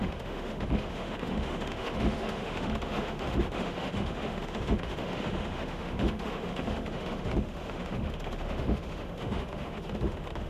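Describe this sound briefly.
Rain falling on a vehicle: a steady hiss with a low wind rumble and frequent sharper drop hits.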